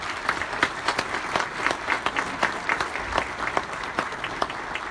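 Congregation applauding: many hands clapping in a dense patter that breaks out all at once and keeps up steadily.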